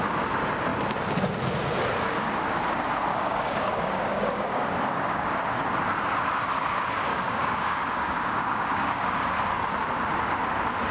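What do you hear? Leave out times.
Jet airliner engines at takeoff power.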